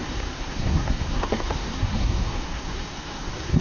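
Kayak paddle strokes in calm water: the blades dipping and pulling, with drips and water lapping at the hull, louder near the end.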